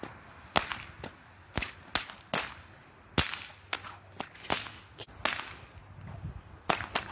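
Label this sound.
whip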